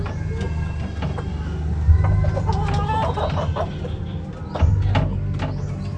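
Chickens clucking in short, irregular calls, with several sharp clicks scattered among them.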